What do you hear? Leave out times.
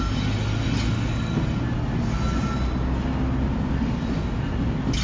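Norfolk Southern GE AC44C6M diesel locomotive rolling slowly past close by, a steady deep engine rumble with steel wheels running on the rail.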